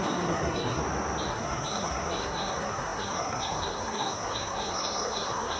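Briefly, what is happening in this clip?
Natural swamp-woodland ambience: a steady high insect drone over a soft outdoor hiss.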